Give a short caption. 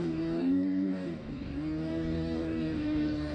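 Suzuki RM-Z 250 four-stroke single-cylinder motocross bike being ridden, heard from on board. Its engine note rises and falls again and again as the throttle is opened and closed.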